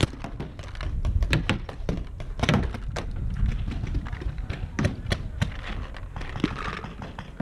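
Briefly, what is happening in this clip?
Paintball fire.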